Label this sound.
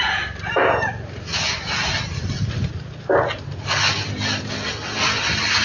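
spray gun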